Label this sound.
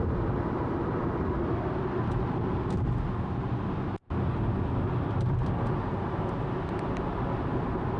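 car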